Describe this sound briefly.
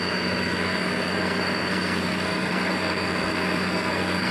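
Massey Ferguson 8460 tractor's six-cylinder diesel engine running steadily under load while pulling a manure spreader as it spreads muck, with a thin high whine over the engine.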